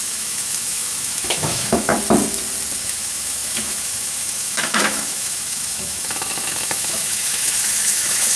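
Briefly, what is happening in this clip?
Sliced mushrooms sizzling in butter in frying pans, a steady hiss. A silicone spatula stirs them now and then.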